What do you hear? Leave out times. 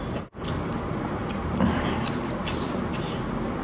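Eating crispy fried chicken by hand.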